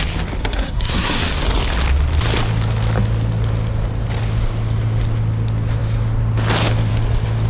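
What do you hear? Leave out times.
Diesel farm machinery running in a string of short clips, starting with a skid loader working a spiked-roller silage facer at the bunk silo.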